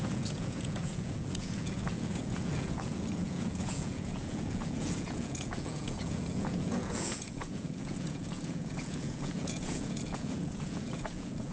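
Footsteps on a paved road at a walking pace, under a steady low rumble of wind on the microphone.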